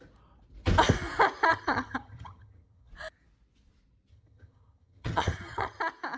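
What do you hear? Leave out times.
Two loud bursts of a person laughing and gasping in excitement.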